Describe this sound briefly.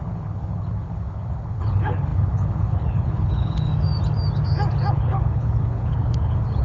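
Outdoor rural morning ambience.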